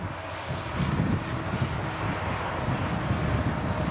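Distant engine noise of a passing vehicle: an even rushing sound that swells through the middle and eases off near the end.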